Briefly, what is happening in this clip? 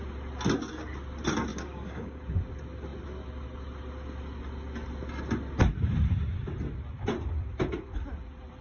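Towed artillery howitzer firing.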